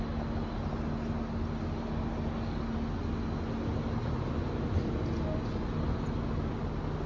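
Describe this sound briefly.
A steady low motor drone holding one pitch, with a haze of outdoor noise over it.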